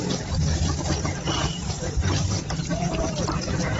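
Silicone spatula stirring whole masoor lentils into a wet onion-tomato masala in a pressure cooker: faint wet scraping and small clicks over a low steady hum. A short faint tone that rises and falls comes about three seconds in.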